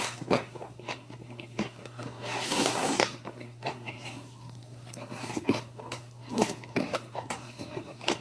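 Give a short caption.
Close-miked mouth sounds of a man eating noodles.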